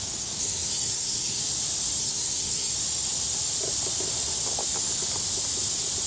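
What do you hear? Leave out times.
Steady, high-pitched chorus of insects.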